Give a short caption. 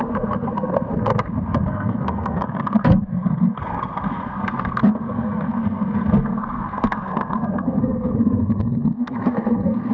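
Swimming-pool water heard by a submerged camera: a steady muffled rushing and bubbling, broken by many sharp clicks and knocks.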